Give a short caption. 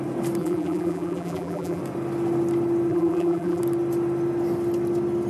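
Inside a KiHa 261 series diesel express railcar under way: a steady rumble of wheels and engine with small rail ticks.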